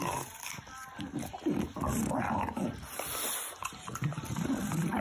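French bulldog eating a piece of apple from a hand: wet chewing and noisy breathing through its short snout, in irregular bursts with a few crisp bites, loudest about halfway through.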